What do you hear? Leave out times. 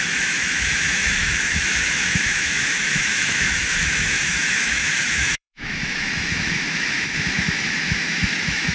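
Waterfall plunging into a rock pool.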